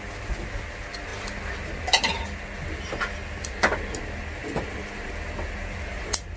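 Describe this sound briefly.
Sharp plastic clicks and light knocks from handling and snapping together an Insta360 One R action camera, its plastic mounting bracket and selfie stick, about seven clicks spaced irregularly, over a low steady hum.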